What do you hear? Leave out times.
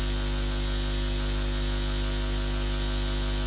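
Steady electrical mains hum with a stack of even overtones, unchanging throughout.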